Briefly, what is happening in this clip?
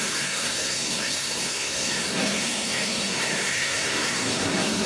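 Loaded coal train's hopper cars rolling past on steel wheels.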